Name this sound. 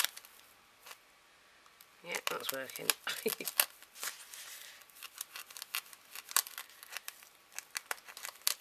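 knife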